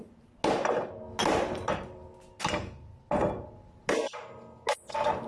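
A series of about eight sharp metallic clanks, each with a short ring, from broken pieces of welded grey cast iron being knocked against each other and against the concrete floor.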